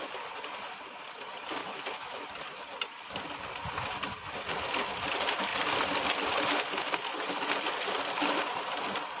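Heavy storm rain pouring down through trees: a dense, steady hiss with the fine patter of drops, swelling louder in the middle and easing slightly near the end.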